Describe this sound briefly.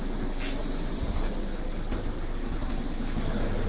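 Steady low mechanical hum and rumble of room background noise, with a few faint clicks.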